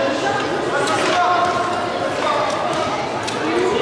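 Indistinct voices echoing in a large sports hall, with a few sharp knocks of baseballs thrown in a game of catch.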